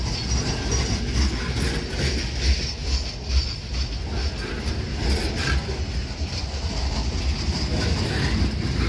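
Freight train cars, autoracks and boxcars, rolling past close by: a steady heavy rumble with the wheels clicking over rail joints and a steady high hiss from the wheels on the rails.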